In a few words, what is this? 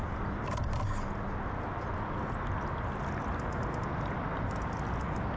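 kayak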